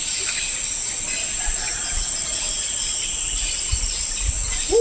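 Steady high-pitched drone of insects in the riverside vegetation, with one brief pitched sound near the end.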